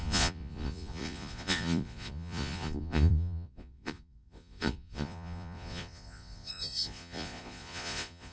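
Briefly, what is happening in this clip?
Groceries and fabric reusable shopping bags being handled and packed: irregular thunks and knocks as items and bags are set down, with cloth rustling between them.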